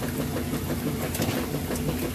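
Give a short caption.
Kenmore top-loading washing machine running with sudsy water in its open tub, a steady low mechanical hum that holds unchanged throughout.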